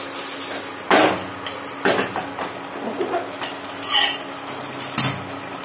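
A metal utensil knocking and scraping against an aluminium cooking pot about once a second, five times, with the sharpest knocks about a second in and near the end, over the steady simmer of a tamarind fish curry in the pot.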